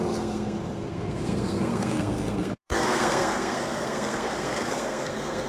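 A pack of NASCAR stock-car racers passing at speed, their V8 engines a loud drone with pitch sliding down as they go by. The sound cuts out abruptly for a moment about two and a half seconds in, then returns as a dense, steady engine drone.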